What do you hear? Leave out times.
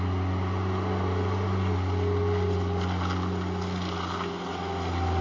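JCB Robot 170 skid steer loader's diesel engine running steadily as the machine drives and turns.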